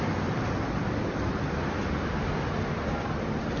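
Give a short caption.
Steady rumble of road traffic and motor vehicle engines.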